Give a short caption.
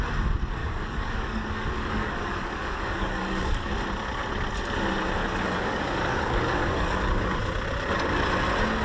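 Kubota M6040SU tractor's four-cylinder diesel engine running steadily under load while pulling a loaded trailer through mud.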